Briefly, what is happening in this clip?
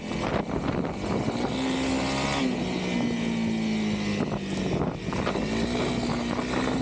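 Honda CRF300L single-cylinder four-stroke engine running under way. Its pitch rises and falls several times with throttle changes, with wind rushing over the microphone.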